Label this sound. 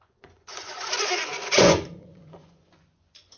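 cordless driver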